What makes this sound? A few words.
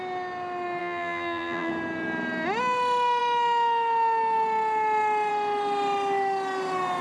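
siren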